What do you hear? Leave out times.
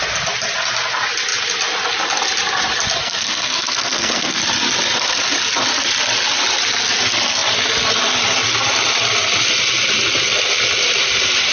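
N-scale model train running on its layout track: a Minitrix DR class 01.5 steam locomotive model with no sound module, pulling a train of coaches. Its small electric motor and gearing give a steady whir, and the wheels make a fine, rapid clicking and rattling on the rails.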